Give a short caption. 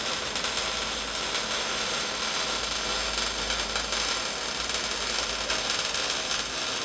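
Longitudinal seam welding machine running a weld.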